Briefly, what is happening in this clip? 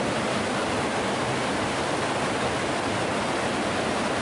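Steady rush of water from a waterfall, a dense hiss with no breaks.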